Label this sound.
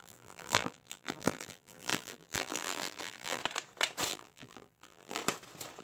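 blister pack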